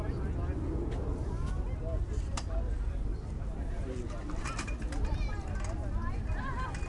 Füsseldorf, fair, parking area, flee market - düsseldorf, fair, parking area, flee market
sunday flee market atmo plus aeroplane landing approach
soundmap nrw: social ambiences/ listen to the people in & outdoor topographic field recordings
5 July, ~12:00